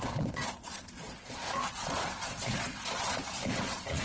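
A hand in a disposable plastic glove tossing sliced cucumber, onion and chives in chili seasoning in a glass bowl: the glove crinkles and the vegetables rustle in irregular strokes.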